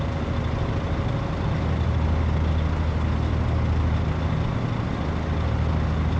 Strait of Magellan, Magallanes y la Antártica Chilena, Chile - storm log - strait of magellan ferry
ferry over magellan strait, between trucks, wind SW 29km/h, ZOOM F1 / XYH-6 cap
The ferry between Punta Delegada and Bahia Azul is one of the connections to the Isla Grande de Tierra del Fuego over the Primera Angostura, the sound the Strait of Magellan. All goods traveling further south pass here, truck engines kept running all the time...
Región de Magallanes y de la Antártica Chilena, Chile, 14 February 2021, 20:25